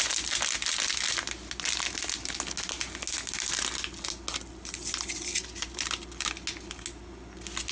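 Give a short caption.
Plastic sauce sachets from a Buldak Bokkeum-tang cup ramyeon crinkling and tearing as they are handled and opened, in several loud bursts.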